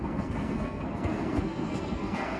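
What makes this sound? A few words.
steam locomotive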